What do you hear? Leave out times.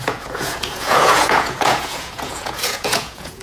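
A cardboard product box handled and opened on a wooden desk.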